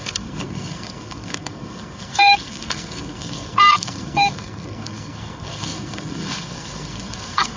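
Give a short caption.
A hand digging shovel scraping and cutting into soft, grassy soil.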